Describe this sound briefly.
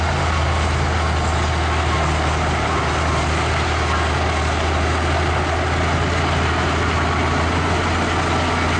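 Heavy diesel engine of an earthmoving machine running with a steady low drone.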